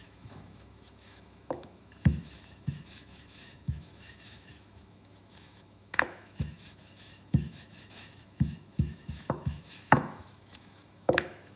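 Wooden rolling pin rolling out poori dough on a marble board: irregular knocks and taps as the pin bumps and rocks on the stone, with soft rubbing between them and a few louder knocks.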